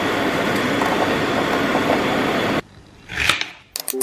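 Pot of water at a rolling boil with eggs in it, a steady bubbling hiss; it cuts off about three seconds in and a single knock follows. Near the end a knife starts chopping onion on a plastic cutting board in quick taps.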